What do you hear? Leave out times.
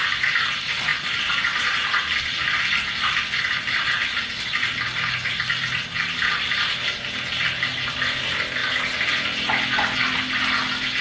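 A steady, even hiss, like water rushing from a tap.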